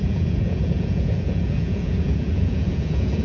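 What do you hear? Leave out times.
Freight cars of a BNSF manifest train rolling past: a steady low rumble of steel wheels on the rails, with wheel clatter.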